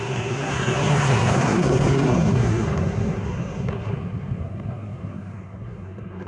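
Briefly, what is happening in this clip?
Toyota Land Cruiser's engine working hard as the 4x4 churns through deep snow, its tyres spinning and throwing snow.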